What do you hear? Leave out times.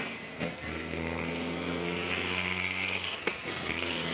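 Heavy dump truck's diesel engine working hard as the loaded truck pulls away, black smoke pouring from its exhaust stacks.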